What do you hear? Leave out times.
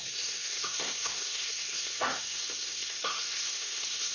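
Diced fennel, shallot and garlic sizzling in hot olive oil in a stainless steel pot: a steady frying hiss, with irregular knocks and scrapes of a wooden spoon stirring the vegetables.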